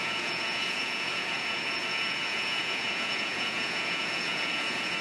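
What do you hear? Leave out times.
Amtrak bilevel passenger cars rolling past on the rails.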